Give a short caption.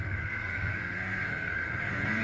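Snowmobile engine running under way, its revs rising and falling in repeated surges as the throttle is worked.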